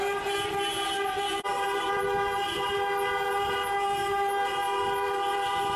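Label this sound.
car horn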